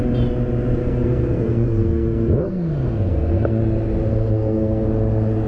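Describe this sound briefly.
Kawasaki Z900 inline-four running at highway speed, with wind rush over the mic.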